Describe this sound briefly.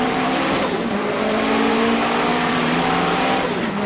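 Subaru Impreza race car's flat-four engine heard from inside the cockpit, at racing speed. The pitch climbs steadily and drops sharply at each of several gear changes, with a wash of road and wind noise over it.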